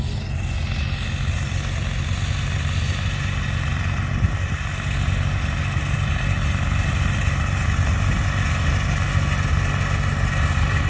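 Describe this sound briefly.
Allis-Chalmers garden tractor's engine running steadily while it pulls a disc harrow through the dirt, growing louder as it comes closer.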